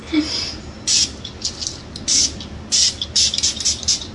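Setting spray pump bottle misting onto a face in a series of short hissing spritzes, starting about a second in and coming in quick succession.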